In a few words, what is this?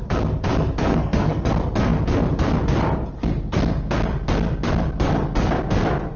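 hammer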